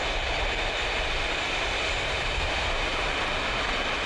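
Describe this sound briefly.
Steady jet engine noise from an Airbus A320's twin engines as the airliner rolls out on the runway after landing.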